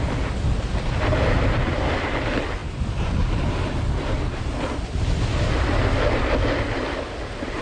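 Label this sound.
wind noise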